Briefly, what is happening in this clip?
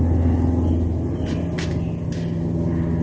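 Steady low mechanical hum.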